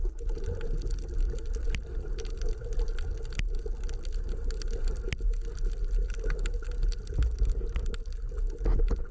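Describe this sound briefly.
Underwater sound through a GoPro's waterproof housing: a steady low water rumble and hum.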